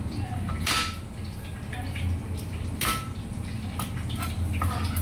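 Knife knocking sharply twice on a plastic cutting board, about two seconds apart, with small ticks of garlic cloves being peeled and handled between the knocks.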